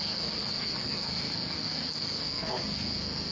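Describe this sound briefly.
A steady, high-pitched insect chorus, crickets or similar, droning without a break.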